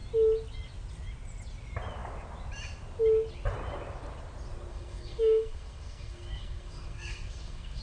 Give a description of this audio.
sitting at the edge of a shallow pond, listening to the fire-bellied toads calling, distant announcements of a short marathon, a bit later the runners passing by, a drone appears, shots all the time, (Sony PCM D50, DPA4060)